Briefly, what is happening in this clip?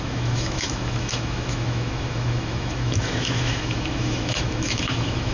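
Long fingernails clicking against a paper planner page and a paper sticker as the sticker is lifted and pressed back into place: a few scattered sharp clicks.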